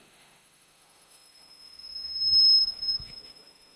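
A high-pitched whistle of microphone feedback through the sound system, one steady pitch that swells to loud about two and a half seconds in and then fades, with a couple of low knocks from microphone handling.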